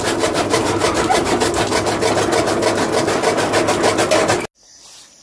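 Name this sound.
rasping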